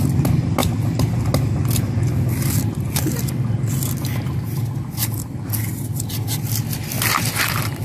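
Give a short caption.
Scattered small clicks and scrapes of a kitchen knife peeling food by hand.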